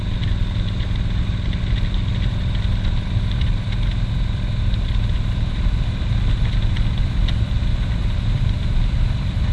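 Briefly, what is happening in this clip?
Cruiser motorcycle running steadily at road speed: a low, even engine rumble with a faint steady whine above it.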